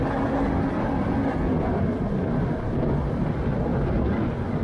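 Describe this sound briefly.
A car driving in city traffic.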